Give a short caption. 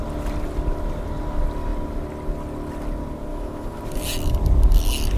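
Baitcasting reel being cranked to retrieve the line, a steady geared whir, over wind buffeting the microphone.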